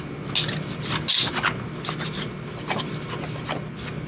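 Scattered light scrapes and clicks, with one louder, sharper scrape about one and a half seconds in, over a faint steady low hum.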